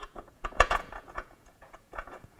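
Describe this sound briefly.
Light metallic clicks and clinks of bolts being handled and started by hand into a bellhousing on an LS engine block.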